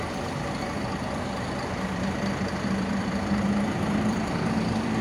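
Isuzu city bus engine idling at a standstill, a steady low hum.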